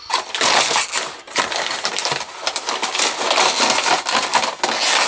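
Plastic cookie packaging crinkling as it is opened and handled: a dense, continuous run of crisp crackles.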